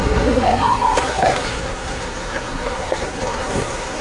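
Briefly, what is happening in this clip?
Water sloshing around a hooked redhorse sucker being played at the surface of a creek, over a steady low rumble on the microphone, with a few sharp clicks.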